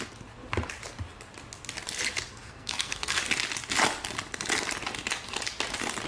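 Foil wrapper of a trading-card pack crinkling as hands peel it open. The crackling comes in bursts, softer at first and busier from about two and a half seconds in.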